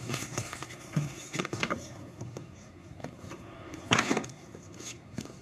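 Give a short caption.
Paper pages of a LEGO instruction booklet being handled and flipped, a few short rustles and flicks.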